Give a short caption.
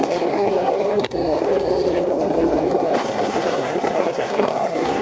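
Longboard wheels rolling fast on pavement: a steady loud rumble.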